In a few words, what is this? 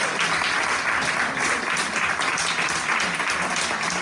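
applause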